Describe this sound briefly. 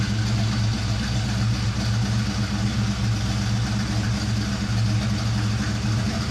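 1956 Chevrolet 3100 pickup's engine idling steadily.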